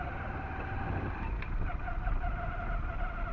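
Hero Splendor 100 cc single-cylinder motorcycle engine running under way, a steady pulsing tone that drops out briefly about halfway through, over a low rumble of wind and road on the microphone.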